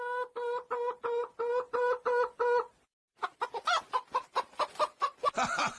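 Clucking in the manner of a hen's egg-laying cackle: a run of about nine even, steady-pitched clucks over three seconds, then after a short pause a faster, louder run of clucks.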